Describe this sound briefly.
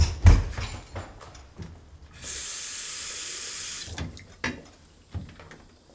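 Heavy footsteps on a hard floor.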